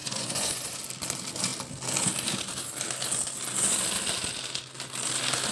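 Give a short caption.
Coins pouring out of an upturned metal can piggy bank, clinking and jingling continuously as they tumble onto a growing pile.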